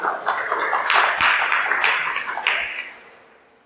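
A small audience applauding, the clapping dying away about three seconds in.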